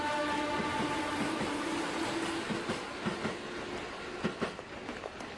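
Commuter train running along the track, its wheels clacking irregularly over the rails under a steady pitched tone that fades away over the last couple of seconds.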